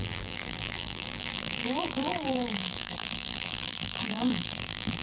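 Smoked boneless milkfish (bangus) frying in oil in a skillet: a steady sizzling hiss that grows louder about a second in.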